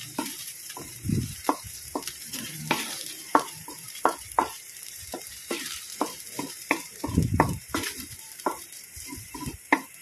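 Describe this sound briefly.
Sardines and egg frying in oil in a metal wok, sizzling steadily, while a wooden spatula scrapes and knocks against the pan.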